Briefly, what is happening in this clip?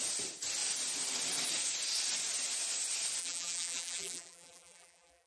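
Gravity-feed paint spray gun spraying a flow coat of clear coat.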